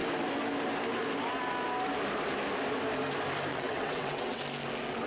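A pack of NASCAR Whelen Modified race cars at speed, their V8 engines running together as one steady, loud drone. Several engine notes overlap and shift in pitch, with one rising note about one and a half seconds in.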